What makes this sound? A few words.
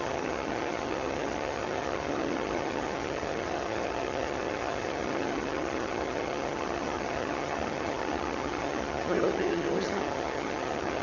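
room tone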